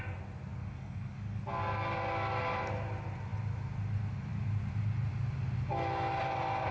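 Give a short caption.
Florida East Coast Railway diesel freight locomotive sounding its multi-tone air horn in six blasts, some short and some long, over the steady low rumble of the diesel engines, growing louder as the train approaches.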